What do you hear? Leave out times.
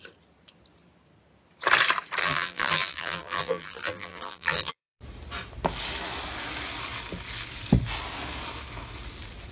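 Slime squeezed, pressed and kneaded by hand, with crackling, crunching squishes in quick succession.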